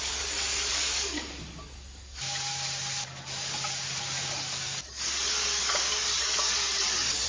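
Steady hissing noise over a low hum, which changes abruptly about two seconds in and again about four and a half seconds in.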